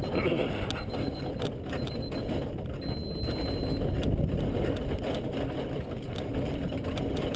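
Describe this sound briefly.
Horse-drawn marathon carriage travelling at a trot along a sandy trail: a steady low rumble from the wheels and running gear, with continual rattling and knocking.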